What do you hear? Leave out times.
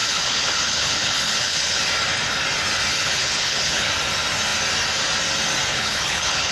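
Wet sandblasting machine blasting fine sand under a running water supply onto a hardened steel file, a steady hiss that cleans the last hardening salt out of the file's cuts.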